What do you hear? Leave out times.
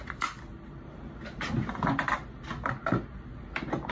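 Plastic makeup compact cases being handled on a tabletop: a few faint taps.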